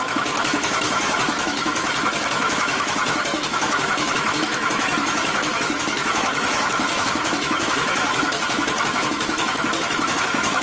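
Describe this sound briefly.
An old Holt multi-cylinder stationary engine running steadily with a rapid, even beat.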